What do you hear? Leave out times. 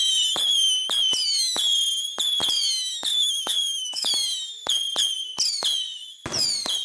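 Two whistling fireworks, the Blizzard and the High Riser, going off together.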